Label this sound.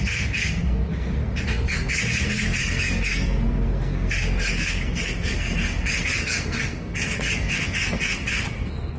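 bird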